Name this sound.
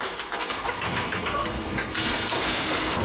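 hockey stick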